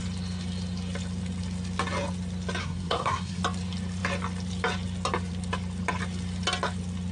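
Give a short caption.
Metal spoon stirring and scraping garlic, onion, ginger and chili frying in oil in an aluminium pot, with irregular clicks and taps of the spoon against the pot; the aromatics are being sautéed. A steady low hum runs underneath.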